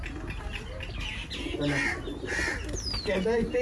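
Domestic pigeons cooing faintly, with a short high falling bird chirp a little after three seconds in.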